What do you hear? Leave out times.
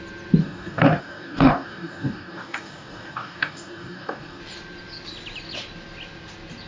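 A large kitchen knife chopping down through a baked cheese-topped dish and striking the tray beneath.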